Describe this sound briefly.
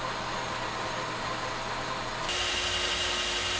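Metal lathe running while a boring bar cuts the inside of a steel tube, a dense steady hiss over the machine's hum.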